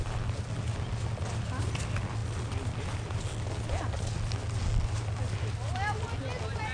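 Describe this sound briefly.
Horses walking in single file, their hooves clopping on a grass and dirt track, under a steady low rumble.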